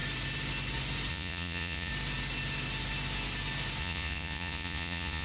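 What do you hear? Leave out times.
Steady machine drone: a low rumble with a constant high whine over it, unchanging throughout.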